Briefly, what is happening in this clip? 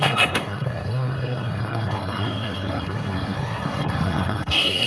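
Street traffic: vehicle engines give a steady low rumble, while vehicle horns toot.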